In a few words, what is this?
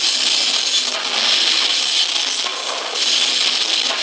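metal band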